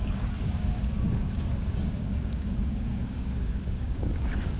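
Steady low rumble of cars on the street.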